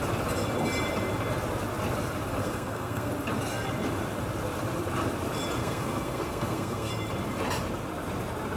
gamla linköping, old tourist tram
Linköping, Sweden, 22 August